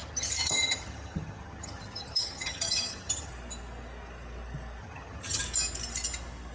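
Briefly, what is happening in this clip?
Small steel parts of a disassembled 1886 Winchester lever-action rifle clinking against one another as they are picked through and handled.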